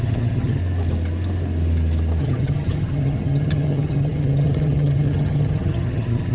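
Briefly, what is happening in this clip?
Vehicle engine running at a steady low drone, heard from inside the cabin while driving slowly over a bumpy grass track, with frequent small rattles and clicks from the body and interior.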